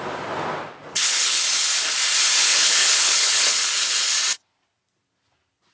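Plasma cutter cutting a sheet of diamond plate: a steady hiss that starts about half a second in and stops abruptly.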